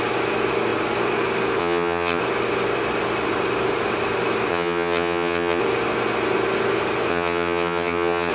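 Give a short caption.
Steady, unchanging machine-like drone: a low hum with a hiss over it.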